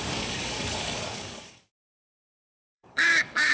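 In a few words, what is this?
duck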